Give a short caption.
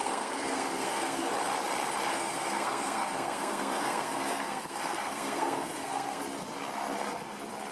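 Turbine helicopter running on the pad with its rotor at speed: a steady high turbine whine over a rotor drone.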